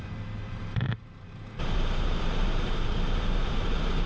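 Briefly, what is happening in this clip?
Helicopter engine and rotor drone heard from inside the cabin: a loud, steady hum with a low pulsing rotor tone.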